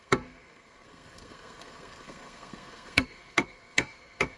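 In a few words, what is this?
metal bar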